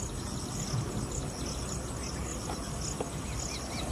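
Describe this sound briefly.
Insects chirping steadily in a rapid, even pulsing.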